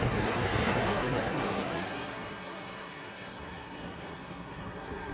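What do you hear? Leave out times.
Sea surf.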